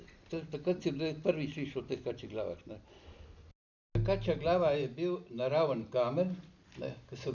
Občina Idrija, Slovenija - Kačje glave
A story about sacred stones
Čepovan, Slovenia, 19 January 2015